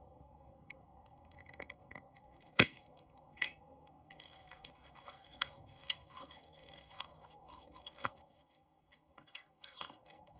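A sharp plastic click as the lid comes off a small jar of gold glitter slime, then a run of sticky crackling and snapping as the slime is pulled out of the jar.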